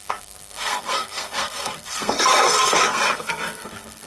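Pencil scratching over wood as lines are drawn along a straightedge: several short strokes, then a longer, louder stroke a little past halfway.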